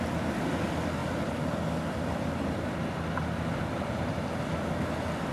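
Steady low engine drone of a ship under way, with wind noise on the microphone and the wash of water.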